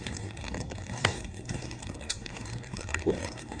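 Tightly wrapped gift packaging being crinkled and torn open by hand, an irregular crackle with a few sharper snaps.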